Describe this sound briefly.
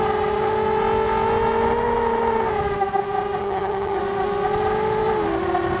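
Mini FPV racing quadcopter's brushless motors and propellers whining, picked up by the onboard camera. The pitch rises and falls with the throttle.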